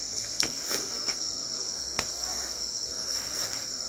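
Steady high-pitched insect chorus, cricket-like, with a few faint ticks.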